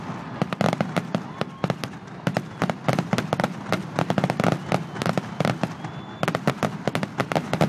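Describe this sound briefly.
Fireworks going off in rapid succession.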